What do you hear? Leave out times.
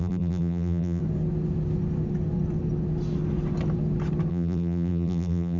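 Cabin noise of an Airbus A320-family jet airliner taxiing, its engines running at idle.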